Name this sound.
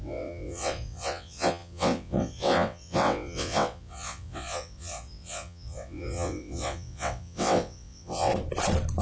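spatula scraping bowl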